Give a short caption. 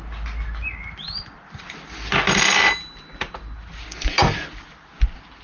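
Scattered metallic clicks, knocks and short scrapes as a motorcycle gear-shift linkage rod clamped in a steel bench vise is twisted and worked by hand, trying to free a joint seized with corrosion.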